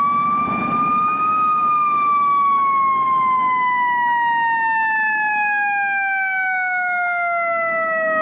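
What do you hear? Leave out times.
Fire engine's Federal Q2B mechanical siren wailing.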